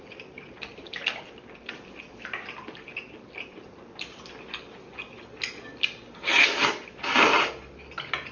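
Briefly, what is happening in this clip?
Slurping ramen noodles and broth from a large ceramic bowl: several loud slurps, with chopsticks and a metal spoon clinking against the bowl between them.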